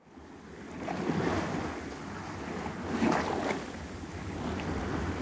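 Small waves breaking and washing up a sandy shore, starting after about a second of silence. The wash swells loudest about three seconds in.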